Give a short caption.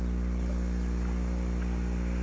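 Steady electrical hum with many overtones on an old VHS recording, unchanging throughout, masking any faint outdoor sound.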